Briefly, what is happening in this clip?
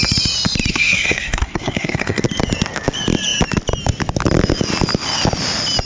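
Consumer fireworks going off at close range in a finale barrage: a dense run of sharp cracks and bangs, with high whistling tones gliding over them.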